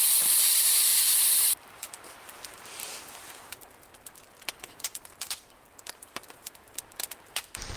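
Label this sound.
campfire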